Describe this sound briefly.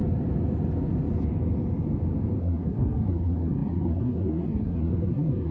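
Jet airliner cabin noise in flight: a steady low rumble of engines and airflow, with a faint steady hum.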